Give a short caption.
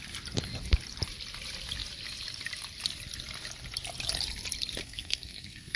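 Rainwater trickling and bubbling out of a buried corrugated downspout drain pipe at its outlet, a continuous fine crackle of small splashes and popping bubbles.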